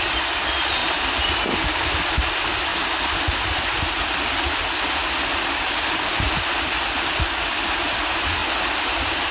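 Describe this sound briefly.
Small waterfall and mountain stream running with a steady rush, with a few light thumps.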